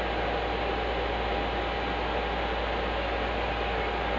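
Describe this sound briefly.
Steady whir and hiss of an electric fan or air conditioner running, with a faint steady high hum.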